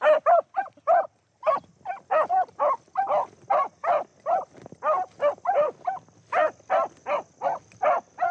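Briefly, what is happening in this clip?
Beagles baying as they run a rabbit's track.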